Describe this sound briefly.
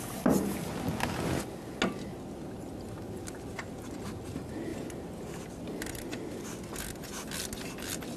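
Gloved hands rustling and scraping against the engine while threading a new coolant temperature sensor into the block.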